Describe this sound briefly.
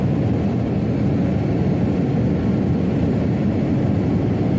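Loud, steady drone of a seaplane's engine and propeller in cruise flight, heard from inside the cabin.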